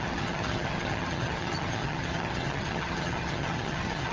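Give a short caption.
Vulcan Foundry 0-4-0 diesel shunter running steadily as it slowly draws two 1959 Northern Line tube-stock driving trailers along the track, with wheel clicks over the rails.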